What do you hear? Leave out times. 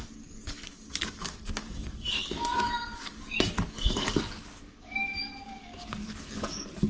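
Cardboard shipping box being opened by hand: tape and plastic packing-list pouch peeled off, and flaps pulled and folded back, in irregular rustling and scraping bursts. A few short high-pitched squeaks sound in between.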